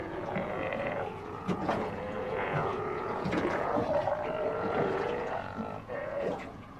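A colony of Steller sea lions calling over one another: many overlapping, drawn-out calls from several animals at once, with no break.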